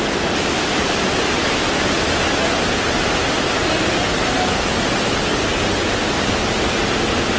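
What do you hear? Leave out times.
Steady rush of falling water from the Misol-Ha waterfall, an even noise without breaks or changes.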